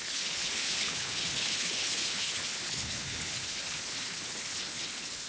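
A steady, even hiss of outdoor ambient noise.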